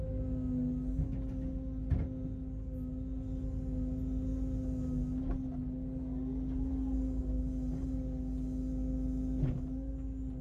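Mini excavator's engine and hydraulics running steadily with an even hum, heard from the operator's seat. Three sharp knocks are spread through it as the machine works rock into a dump truck.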